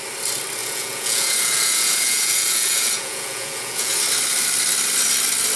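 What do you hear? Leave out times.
A gouge cutting a small wood blank spinning on a lathe, truing up its bandsawn, not-quite-round edge.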